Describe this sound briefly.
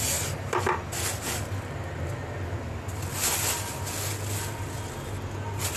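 Plastic containers and a thin plastic bag of chopped greens being handled.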